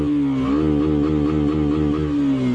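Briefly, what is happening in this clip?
Suzuki Gixxer SF 150's single-cylinder engine revved through its dual-tip exhaust while standing still.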